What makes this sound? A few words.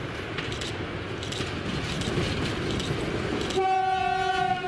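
diesel locomotive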